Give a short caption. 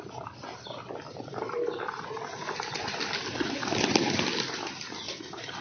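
A flock of pigeons crowding onto grain poured on a concrete roof: wings flapping, seed pattering and busy pecking and scuffling.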